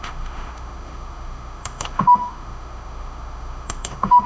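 Computer mouse clicking in two quick groups, about one and a half and about three and a half seconds in, each group ending with a short beep.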